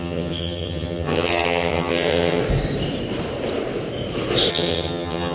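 Echoing noise of a large indoor squash hall, with one dull low thump a little before the middle.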